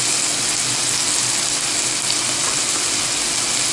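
Sucuk sausage frying in a pan: a steady sizzling hiss with a few faint pops.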